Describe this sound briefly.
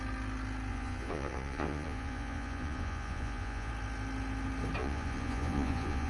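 John Deere 323D compact track loader's diesel engine running.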